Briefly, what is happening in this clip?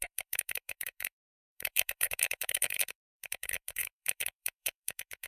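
Mechanical keyboard with Kailh Box Jade clicky click-bar switches being typed on at speed.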